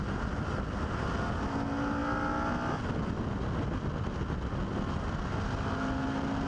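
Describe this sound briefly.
Car engine running hard on a fast drive, its pitch climbing in short rises several times as it accelerates, under a heavy rumble of wind and road noise on an exterior-mounted camera.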